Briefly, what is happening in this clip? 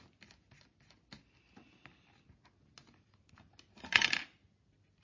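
Rustling and crinkling of a paper insert and plastic DVD cases being handled, with scattered light clicks.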